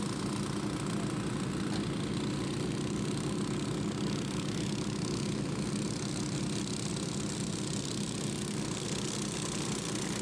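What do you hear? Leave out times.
Small petrol-engine portable water pumps running steadily at a constant speed, pumping floodwater out through lay-flat hoses.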